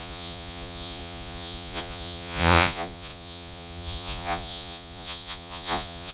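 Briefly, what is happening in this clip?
Knocks, scuffs and clicks of someone climbing over a wooden playground structure.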